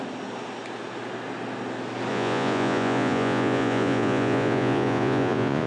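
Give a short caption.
Steady machinery noise of a busy airport apron beside parked jet airliners, a low droning hum with a few steady tones.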